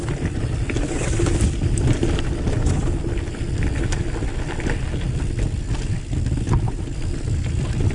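Mountain bike rolling along a dirt and gravel singletrack, picked up by the on-board camera as a steady rough rumble of tyres and wind, with scattered small clicks and rattles from the bike and stones.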